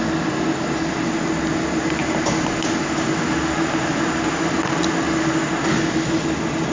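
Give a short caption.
Steady electric motor hum, like a fan, with light clicks and knocks as a can and a plastic jar are handled on a steel kitchen counter.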